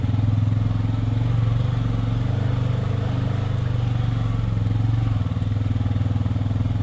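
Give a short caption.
Side-by-side UTV's engine running at a steady, even pace as it drives along a rough dirt trail, heard from inside the cab.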